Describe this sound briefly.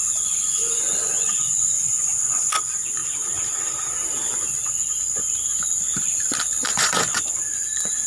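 Steady high-pitched insect drone with scattered short bird calls. A few sharp clicks and knocks break through.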